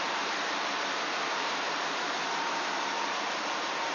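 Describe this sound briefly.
Container ship engine-room machinery, its diesel engines and plant running, making a loud, steady, unbroken din.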